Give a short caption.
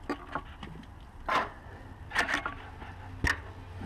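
Irregular sharp knocks and taps of metal on metal, about a dozen, as tools pry and tap at the front differential cover to break its gasket seal.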